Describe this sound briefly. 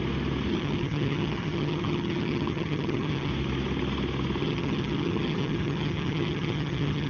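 Turbine helicopter running on the ground, its main rotor turning with a steady low beat over the engine whine.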